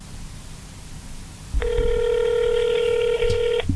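Telephone ringback tone: one steady ring lasting about two seconds, heard on the caller's end while the other phone rings, over a faint low rumble.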